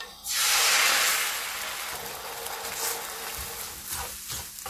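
Beaten eggs hitting a hot, oiled frying pan: a sudden loud sizzle about half a second in, settling into a steady sizzle with small crackles as the eggs are stirred with a wooden spoon.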